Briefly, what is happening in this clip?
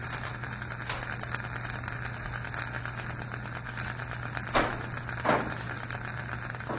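Beer-can camping stove burning through its ring of jets with a steady hiss over a low hum. Scattered faint clicks and crackles sound throughout.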